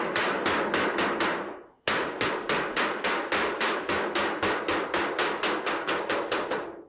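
Rubber mallet tapping rapidly on a painted sheet-metal flashing piece, about five light blows a second, settling a freshly bent-over fold flat. The tapping pauses briefly about one and a half seconds in, then runs on and stops about a second before the end.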